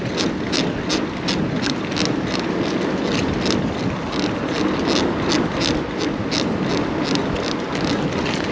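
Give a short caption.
Mountain bike riding over a rough path.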